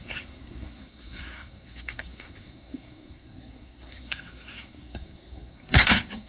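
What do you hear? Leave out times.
Spring-powered toy dart guns, a suction-dart pump shotgun and a toy M4A1, firing at targets.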